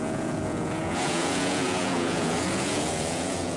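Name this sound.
motorcycle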